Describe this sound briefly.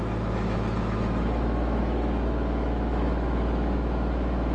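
Tractor engine running steadily, driving a Woodland Mills WG24 PTO stump grinder whose 24-inch cutter flywheel is grinding into a cedar stump and throwing chips. The engine note shifts a few times as the cutter works.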